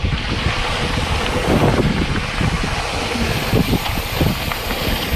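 Wind buffeting the microphone of a bike-mounted action camera, with the mountain bike's tyres rumbling over a dirt singletrack. Irregular knocks and rattles from the bike jolting over bumps come through, the clearest near the start, about one and a half seconds in and about three and a half seconds in.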